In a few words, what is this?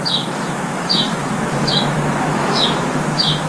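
bird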